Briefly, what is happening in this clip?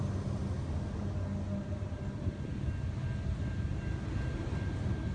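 Norfolk Southern freight train passing at close range.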